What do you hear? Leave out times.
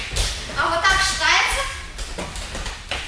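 Repeated soft thuds and slaps of light balls being tossed and caught by several children on judo mats.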